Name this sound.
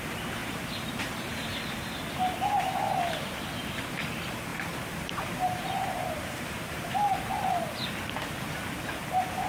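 pheasant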